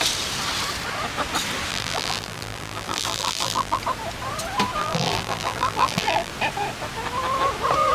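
Chickens clucking in short, scattered calls, with a sharp knock about four and a half seconds in and a few brief rustles.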